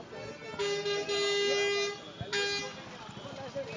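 A vehicle horn honking: one long blast of a little over a second, then a short second honk. Voices and street noise are underneath.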